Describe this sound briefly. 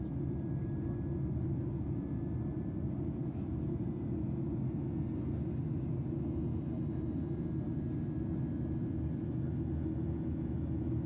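Steady cabin noise of a Boeing 737-800 in flight, heard at a window seat over the wing: the low, even drone of its CFM56 engines and the rush of air past the fuselage.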